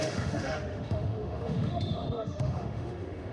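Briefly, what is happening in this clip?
Basketball game on a hardwood gym floor: the ball bouncing as it is dribbled, sneakers squeaking in short scattered chirps, over spectators' voices and shouts that echo in the gym.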